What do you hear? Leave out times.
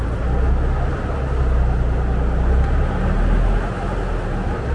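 Saen Saep canal express boat's diesel engine running under way, a steady low drone with a wash of noise above it.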